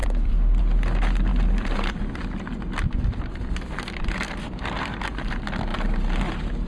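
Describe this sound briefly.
Anti-static plastic bag around a motherboard crinkling and rustling as it is handled, in dense irregular crackles.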